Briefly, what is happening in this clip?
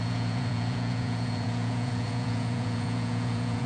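Whirlpool front-loading washing machine's drum spinning at high speed on a spin cycle: a steady deep hum with a high motor whine that slowly creeps up in pitch.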